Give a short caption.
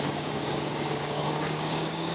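Motorcycle engine heard from on board at track speed under a heavy rush of wind.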